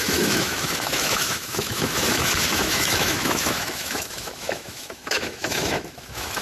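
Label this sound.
plastic bag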